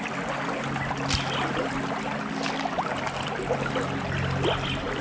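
Shallow river water flowing with a steady hiss, broken by a few faint clicks and knocks, the sharpest about a second in.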